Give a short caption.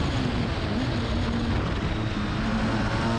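Race car engine under hard acceleration.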